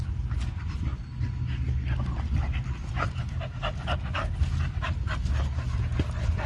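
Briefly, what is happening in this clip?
Dogs panting hard in quick, short breaths while they wrestle and play.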